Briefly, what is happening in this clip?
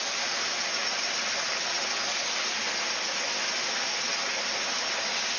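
Rotary glass-bottle soft-drink filling and capping line running at speed.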